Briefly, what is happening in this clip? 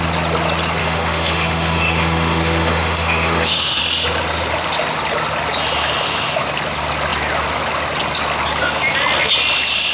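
Pond ambience.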